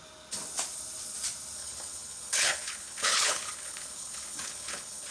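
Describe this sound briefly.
A spoon stirring and knocking against a large plastic mixing bowl while a vegetable dressing is mixed by hand.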